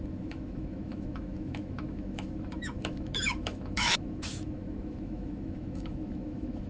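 A screwdriver turning a small screw in a brass tap spindle clamped in a steel vise: faint clicks of the tool in the screw head throughout, and a few short rasping squeaks of metal on metal about two and a half to four and a half seconds in, the loudest near the middle.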